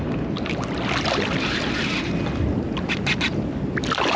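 A hooked redfish thrashing and splashing at the water's surface, loudest a little after four seconds in, with a few short sharp splashes just before. Wind and lapping water run steadily underneath.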